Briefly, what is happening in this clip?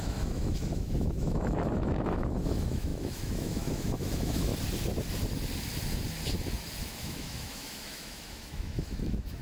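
Loud, steady low rumble inside a top-deck bus running along the concrete track of a guided busway.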